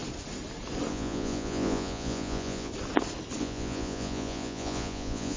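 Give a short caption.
Wind rumbling on the microphone of a camera moving downhill on snow, with the steady scrape of snow sliding underfoot.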